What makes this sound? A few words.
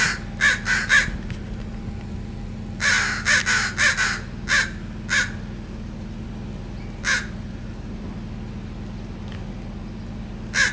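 crow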